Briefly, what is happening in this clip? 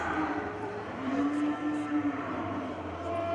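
Cattle mooing: several low, drawn-out calls, one after another, over a steady low hum.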